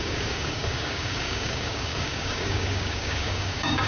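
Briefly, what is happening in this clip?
Beetroot dough balls deep-frying in oil in an aluminium pan, a steady low sizzle.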